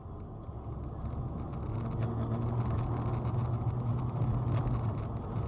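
Car engine and tyre road noise heard from inside the cabin on a dash cam: a steady low rumble that grows gradually louder.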